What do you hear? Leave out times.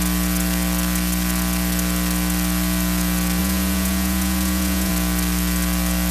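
Steady electrical mains hum with an even hiss, unchanging throughout.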